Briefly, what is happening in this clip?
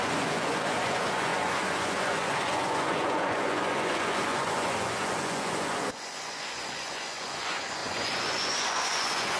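F/A-18 Super Hornet jet engines running on an aircraft carrier's flight deck, heard as steady jet noise.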